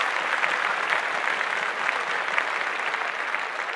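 A crowd applauding: many hands clapping in a dense, steady patter that eases off slightly near the end.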